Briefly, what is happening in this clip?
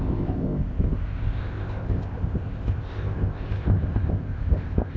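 An open tuk-tuk in motion: a continuous low rumble and rattle from the wheels and frame over a stone-paved street, with a faint steady motor hum.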